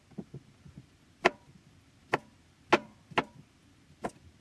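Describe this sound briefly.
Kitchen knife chopping on a cutting board.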